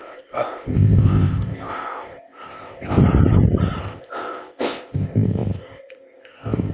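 A woman breathing heavily close to the microphone, about five loud breaths a second or so apart, with low rumbling gusts on the mic.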